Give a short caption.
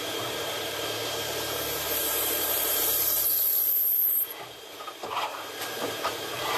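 CNC lathe cutting a brass workpiece.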